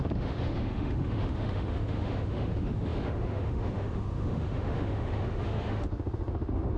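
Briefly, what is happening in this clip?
Motorcycle engine running on the move, under a heavy rush of wind buffeting the microphone.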